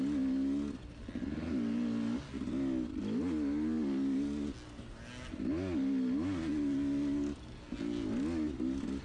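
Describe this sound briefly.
Yamaha two-stroke dirt bike engine revving hard and backing off again and again.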